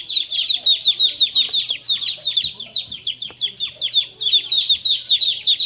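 Young chicks peeping, a loud, rapid run of short, high, downward-sliding peeps, several a second, without a break.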